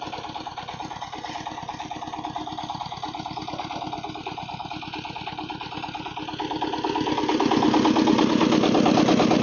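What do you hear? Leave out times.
Single-cylinder diesel engine of a công nông farm truck running steadily while it powers a chain-driven cable winch to haul the cassava-laden truck up a rocky slope.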